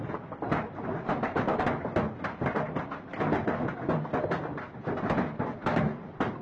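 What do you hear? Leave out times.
Hailstorm with torrential rain: hailstones pelting down in a dense, continuous clatter of sharp cracks and taps over the steady rush of rain.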